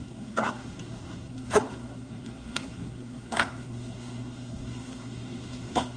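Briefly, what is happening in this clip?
Metal fork clinking and scraping against a ceramic mixing bowl while stirring a thick, shaggy soda bread dough.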